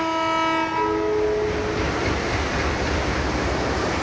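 Train horn sounding a chord of several steady tones that starts suddenly and fades out after about two seconds, with a sharp knock just after it begins. A steady rumble of rail noise follows.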